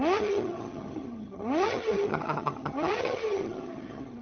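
Kawasaki ZX-4RR's 399 cc inline-four revved in repeated throttle blips, about four in all, roughly every one and a half seconds. Each rev climbs quickly to a high-pitched scream and falls away more slowly.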